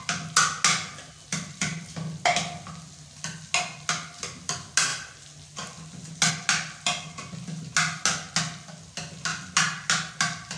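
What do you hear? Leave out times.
A spoon stirring cooked spinach saag in an aluminium pressure cooker, knocking and scraping against the pot's sides.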